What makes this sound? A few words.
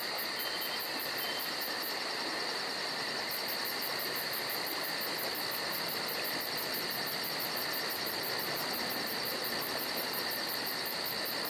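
insects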